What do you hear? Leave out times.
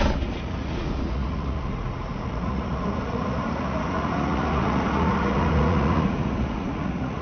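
Berliet PR100 MI city bus with its MIPS diesel engine and five-speed manual gearbox, pulling away under load.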